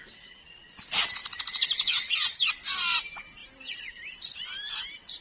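White-rumped shama (murai batu) singing: a fast run of repeated notes about half a second in, then varied whistles and slurred chirps.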